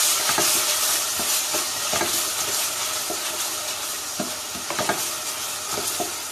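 Diced onions and carrots sizzling in hot oil in a stainless steel pot while being stirred with a wooden spoon, with irregular knocks and scrapes of the spoon against the pot. The vegetables are being sautéed hard.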